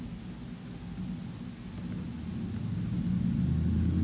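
Low rumbling noise that grows steadily louder toward the end, with a few faint scratches of a pen writing on paper.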